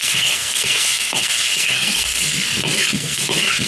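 Diced cured pork and ginger slices sizzling in a little oil in a hot iron wok, with a steel ladle stirring them and scraping and knocking against the wok at irregular moments.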